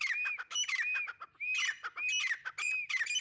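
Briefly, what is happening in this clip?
Grey francolin calling.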